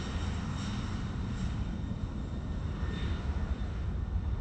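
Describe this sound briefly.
Boeing 747-400's four turbofan engines at takeoff power.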